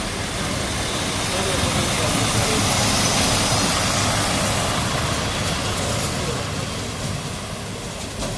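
A MÁV Bzmot diesel railcar running past, its engine and wheels on the rails swelling to a peak about two and a half to three and a half seconds in and then fading, over a steady low hum.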